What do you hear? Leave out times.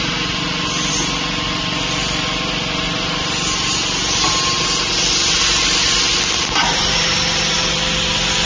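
Vacuum fryer machinery running steadily, a hiss over a layered mechanical hum.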